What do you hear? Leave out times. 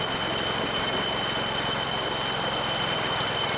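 Engine of a small narrow wooden river boat running steadily as the boat works upstream through shallow water, slowly growing louder as it comes closer. Under it is the steady rush of the river and a thin, constant high whine.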